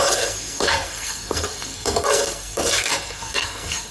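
Metal spatula scraping and knocking against a metal kadai while sliced green capsicum is stir-fried in oil, a stroke every second or so, over a light sizzle.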